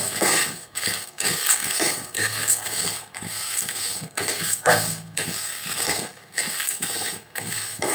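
Whole spices and dried red chillies dry-roasting in a metal kadai, stirred with a spatula that scrapes the pan in repeated strokes, about two to three a second. A few sharper clicks come from seeds starting to pop as they toast.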